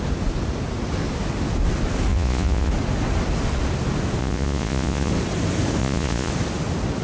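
Sea waves surging against rocky cliffs. A heavier low rumble of a wave breaking swells about one and a half seconds in, followed by a hissing wash of water around five to seven seconds. Wind rumbles on the microphone throughout.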